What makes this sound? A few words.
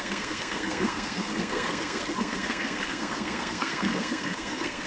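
stream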